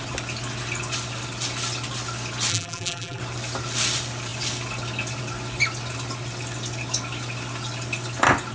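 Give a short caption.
A low steady hum.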